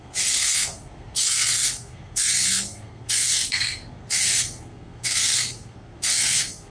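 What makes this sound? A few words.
spray can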